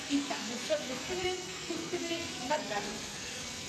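Rainwater pouring off a roof in a heavy stream and splashing into a stone courtyard, a steady hiss, with a woman's voice over it.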